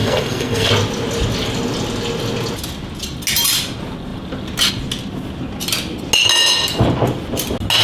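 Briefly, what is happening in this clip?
Kitchen tap running into a stainless-steel sink while dishes and a glass are washed, with clinks of crockery and cutlery.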